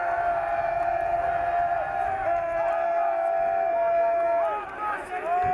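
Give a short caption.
Coaches and spectators shouting at a grappling match, their raised voices rising and falling in short calls.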